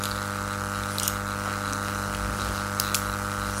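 Steady low electrical hum on the microphone line, with a few faint clicks.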